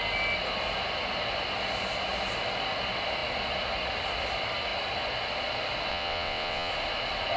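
Steady hiss of static from a Voyage CB radio's speaker tuned to channel 22 (27.225 MHz AM), an open channel between transmissions.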